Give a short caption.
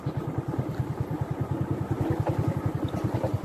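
Motorcycle engine running at low revs while riding, with a steady, rapid, even pulse.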